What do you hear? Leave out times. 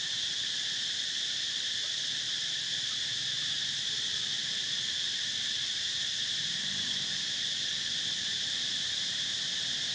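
A steady, high-pitched chorus of insects droning without a break.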